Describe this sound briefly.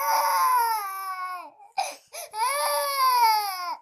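Two toddlers crying in long cries that slide down in pitch. The cries come in about seven bouts, each broken off by a short pause for breath.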